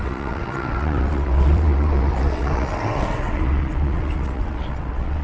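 A passing road vehicle in city traffic: a low engine rumble that swells about half a second in, peaks in the middle and fades near the end, over general street hum.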